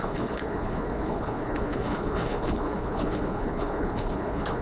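Pages of a small paperback guidebook being leafed through: a quick run of papery flicks at the start, then single page flicks every few tenths of a second.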